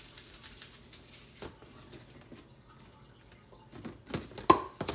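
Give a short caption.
Kitchen handling sounds: a white ceramic bowl set down on the counter and a metal fork knocking and clinking against it, as scattered separate knocks with a few ringing clinks.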